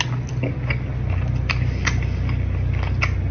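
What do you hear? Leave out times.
A man chewing a mouthful of rice and curry, with a few short, sharp clicks as a metal fork taps the plastic takeaway tray. A low steady hum runs underneath.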